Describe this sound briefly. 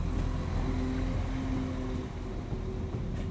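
Northern Class 195 diesel multiple unit running alongside the platform with a low rumble and engine hum, slowly getting quieter.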